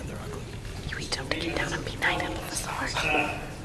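Hushed, whispered speech close to the microphone, in a few short phrases.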